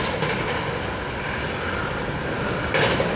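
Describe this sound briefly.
A small motorbike engine running in the distance under steady outdoor noise, with a few short sharp bursts of noise over it.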